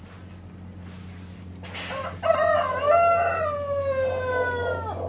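A rooster crowing once: a single long call of about three seconds that slides down in pitch toward the end, over a steady low hum.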